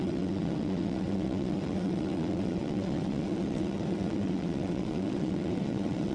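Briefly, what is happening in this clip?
Boeing 737 airliner cabin noise in flight: a steady engine drone with a constant low hum over a broad, even rush of air noise.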